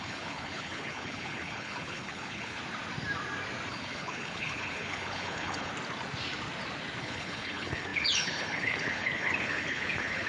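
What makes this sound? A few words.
bird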